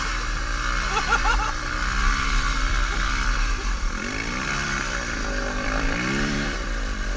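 Dirt bike engine revved up and down again and again while its rear wheel spins in mud, the bike bogged down in a muddy ditch. The revs dip and climb several times, with the widest swings in the second half.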